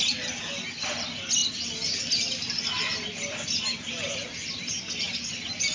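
Many small caged birds chirping and twittering at once, a dense, continuous chorus of short high calls.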